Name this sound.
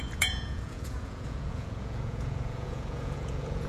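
traffic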